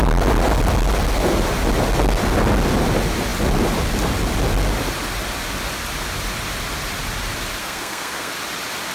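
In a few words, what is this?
thunderstorm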